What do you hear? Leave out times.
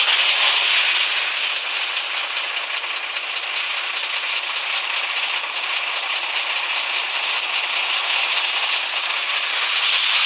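Cars driving through floodwater on a road, one after another.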